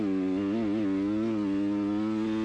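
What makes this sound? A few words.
dirt bike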